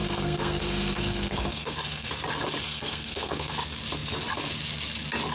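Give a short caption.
Fusilli pasta being stir-fried in a pan: a low sizzle with repeated clicks and scrapes of a metal spatula against the pan as it is turned.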